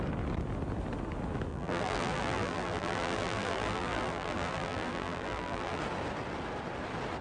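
Wind rushing in through an open car window and buffeting the microphone, over the rumble of a car driving at speed. The rush gets louder and hissier about two seconds in.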